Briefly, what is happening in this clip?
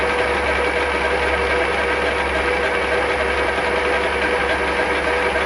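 TVSh-2 school screw-cutting lathe running steadily, its gear train and drive giving a steady whine with several held tones.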